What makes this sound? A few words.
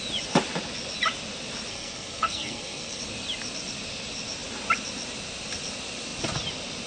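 poultry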